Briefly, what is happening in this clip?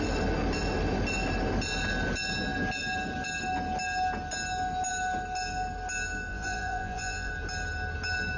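Diesel locomotive engine rumbling as the unit moves slowly along the track.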